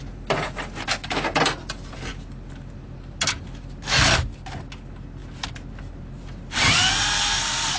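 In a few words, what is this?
cordless drill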